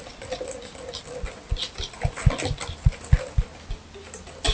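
Wire balloon whisk beating a thick custard-like cream (egg yolk, sugar, labneh and cream) by hand in a glass bowl: irregular soft knocks and clicks of the wires against the glass, several a second.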